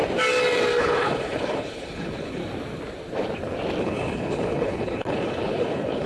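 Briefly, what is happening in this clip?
Steady wind rush and road noise on a moving bicycle's camera microphone.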